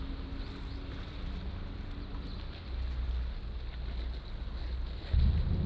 開元港, Koto island - In the dock
In the dock, Sound tideㄝConstruction Sound
Taitung County, Taiwan, 28 October